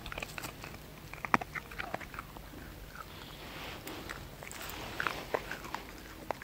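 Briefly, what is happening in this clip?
A dog chewing carob pods, a run of faint, sharp crunches and bites.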